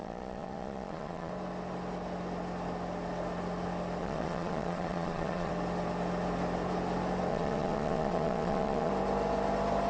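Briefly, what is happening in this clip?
Suzuki GW250 Inazuma's parallel-twin engine running steadily at cruising speed on the move, gradually growing louder.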